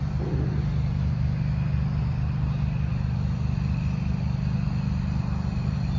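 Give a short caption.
Steady low motor-like hum.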